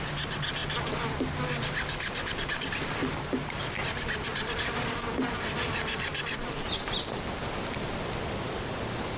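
Mora knife blade sawing back and forth through green wood in quick, light strokes, with a fly buzzing nearby as a steady hum. The carving stops about six seconds in, and a bird chirps briefly.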